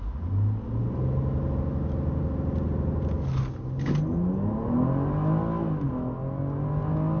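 BMW X3 M40i's turbocharged inline-six, heard from inside the cabin, held at steady raised revs at a standstill, then launching at full throttle about halfway through. The revs climb through first gear, drop at an upshift, and climb again. A couple of sharp clicks come just around the launch.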